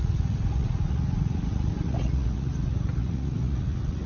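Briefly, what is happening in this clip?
Outdoor background.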